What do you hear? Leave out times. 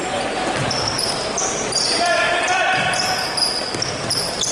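Sounds of a basketball game in a large hall: the ball bouncing on the wooden court, sneakers squeaking and players' voices calling out, all echoing.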